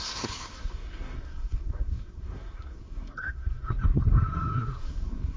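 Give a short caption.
Sea water lapping around a small kayak.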